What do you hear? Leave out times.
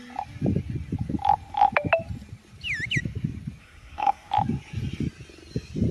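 Frogs croaking in a dense, rough, irregular chorus.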